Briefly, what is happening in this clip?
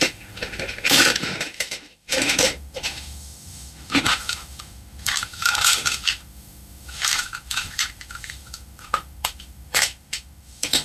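Sharp plastic clicks, taps and rattles from handling a Plarail toy train: the cars being pulled apart and the engine's battery compartment opened.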